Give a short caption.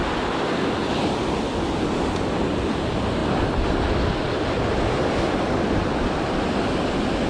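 Surf breaking and washing over a rocky shore, with wind buffeting the microphone.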